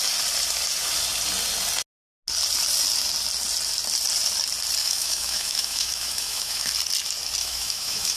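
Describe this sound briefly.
Vegetables sizzling in a hot nonstick pan as bagoong is poured over them.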